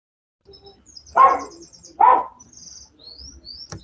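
A small bird chirping, with rapid high-pitched trills about a second in and a few short rising whistle notes near the end. Two short louder sounds come in the middle.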